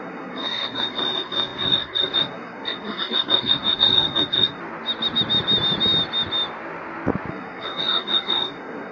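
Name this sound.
cockatiel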